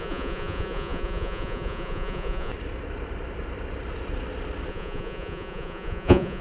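Heavy stocking truck's engine idling steadily with a low rumble, with one sharp knock about six seconds in.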